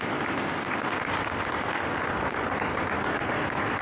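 Audience applause: a round of scattered hand claps that picks up right at the start, greeting the dancers' held final pose at the end of a dance.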